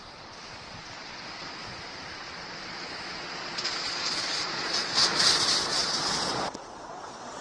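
Wind rushing over the microphone, a hissing roar that builds over several seconds, is loudest about two-thirds of the way through, then drops away suddenly.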